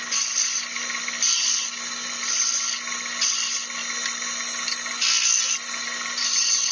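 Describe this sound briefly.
A few light wooden clicks.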